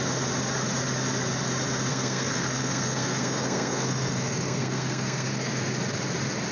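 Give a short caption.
Five-fan gravity separator running.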